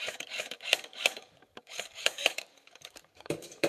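Airsoft guns firing in quick strings of sharp clicking shots, several a second, with short pauses between strings. A few heavier, duller knocks sound near the end.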